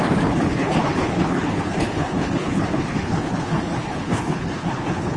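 A train's wagons rolling past, their wheels clicking over the rail joints in a steady clatter that eases off slightly.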